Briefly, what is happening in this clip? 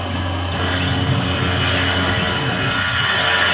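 Tormach PCNC 770 CNC mill cutting a circular pocket in a wooden block with a 3/8-inch end mill: the spindle runs steadily, with whines that sweep up and down in pitch.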